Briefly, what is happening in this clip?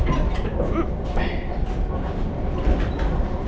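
Passenger train running, heard from inside the carriage: a steady low rumble with frequent short clicks and rattles.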